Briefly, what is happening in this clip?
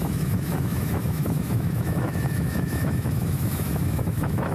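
Motorcycle engine running under way with wind noise on the microphone.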